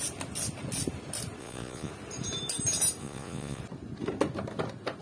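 Small metal bolts clinking and jingling in the hand, with light clicks and taps, while the cooling fan is being fitted back over a scooter's magneto. The clinking is loudest a little over two seconds in, for under a second.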